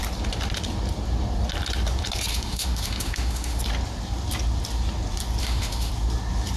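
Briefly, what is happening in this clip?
Scattered light crackles and scratchy clicks of movement over dry bark and fallen leaves, over a low steady rumble.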